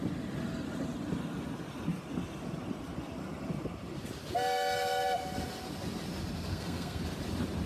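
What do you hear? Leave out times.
Narrow-gauge steam train heard from inside a moving carriage: wheels rumbling and clattering steadily on the rails.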